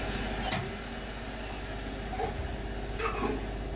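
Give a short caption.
Steady low hum and hiss, with scattered light clicks and knocks.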